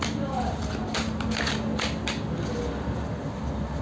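A deck of tarot cards being shuffled by hand: a handful of faint, separate soft snaps and clicks of card against card.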